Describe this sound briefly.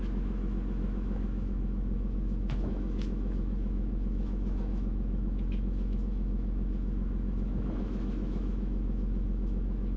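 Fishing boat's engine running with a steady low drone. A few short sharp knocks sound over it.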